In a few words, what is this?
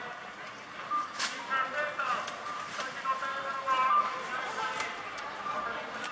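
crowd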